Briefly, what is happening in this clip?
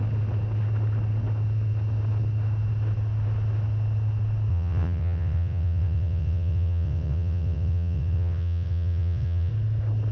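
Motorcycle engine running at a steady pitch, holding a constant cruising speed, with wind noise rushing over the microphone.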